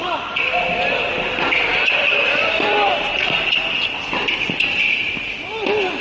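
Tennis balls being struck by rackets and bouncing on an indoor hard court during a doubles rally: a string of sharp, echoing pops at uneven intervals, over a steady high-pitched hum in the hall.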